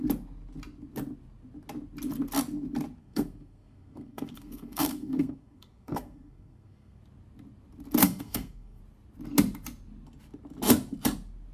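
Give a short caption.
Brunsviga Nova 13Z pinwheel mechanical calculator being operated. Faint clicks come from the setting levers.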